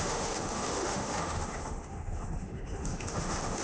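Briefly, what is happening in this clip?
Storm noise.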